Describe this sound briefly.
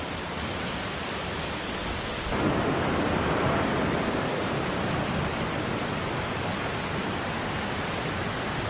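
Steady rush of a forest waterfall and rocky stream cascades.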